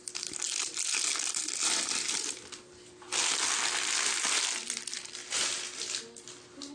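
Foil trading-card pack wrappers crinkling and crumpling in the hands, in two bursts: one about half a second in and one near the middle, with quieter rustling after.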